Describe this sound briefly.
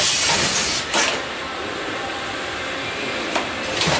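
JW CCM-MV automatic cartoning machine running, a steady mechanical clatter with short clicks and knocks from its moving parts.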